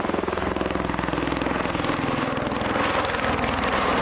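V-22 Osprey tiltrotor in flight, its proprotors making a steady, rapid beating chop.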